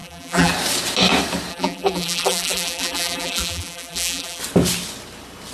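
Long screwdriver tightening the steel gear case screws on a Honda Accord starter motor: irregular clicks and short scrapes of the driver tip turning in the screw heads, loudest about half a second in.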